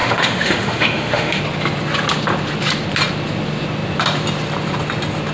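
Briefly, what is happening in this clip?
BMX tire being handled and its bead worked onto a tubeless rim by hand: irregular light clicks and taps, over a steady low hum.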